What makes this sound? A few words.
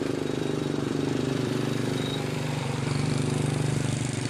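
vehicle engine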